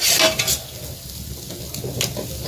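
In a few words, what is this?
wood fire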